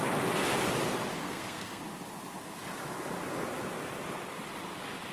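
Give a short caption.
Ocean surf.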